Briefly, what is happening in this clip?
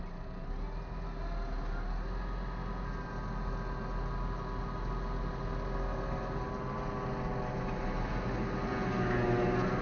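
A John Deere self-propelled forage harvester picking up and chopping grass alongside.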